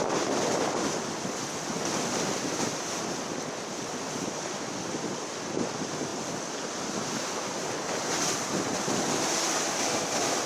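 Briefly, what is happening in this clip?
Wind buffeting the microphone over rushing, splashing water in a choppy tidal current, with louder surges now and then.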